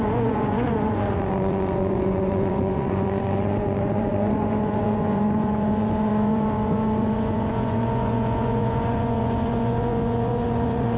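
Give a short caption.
Hydroplane's Honda F20C inline-four engine running hard at high revs.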